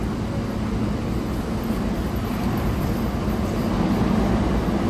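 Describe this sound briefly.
New York City subway train running through the station.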